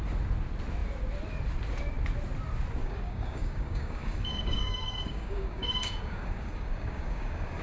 Huangpu District, Shanghai - Old neighborhoods
Walking in the narrow old residential shuttle, Binaural recording, Zoom H6+ Soundman OKM II
Shanghai, China, 27 November 2013, 16:25